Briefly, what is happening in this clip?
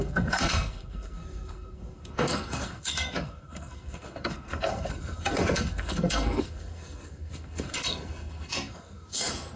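Irregular metallic clinks, clicks and a few short scrapes of hand tools and loose steel hardware being handled at a car's front steering knuckle and hub.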